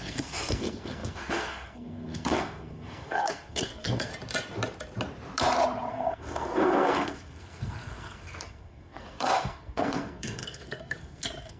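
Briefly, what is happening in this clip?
Santa Cruz Tech Deck fingerboard clacking and rolling on a tabletop and a plastic rail: sharp clicks of the tail popping and the board and wheels landing, with short stretches of the small wheels rolling.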